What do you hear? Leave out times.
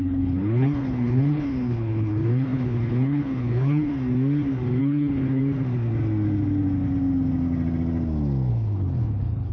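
Vintage Yamaha two-stroke snowmobile engine, heard from the rider's seat, running at low speed with the throttle blipped up and down over and over and a few longer pulls that slowly fall back.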